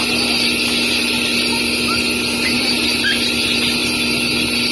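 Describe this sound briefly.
Newborn puppies, six days old, squeaking while nursing.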